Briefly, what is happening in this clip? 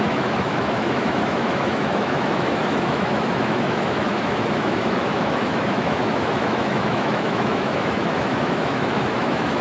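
Small waterfall cascading over boulders into a rocky pool: a steady, even rush of water.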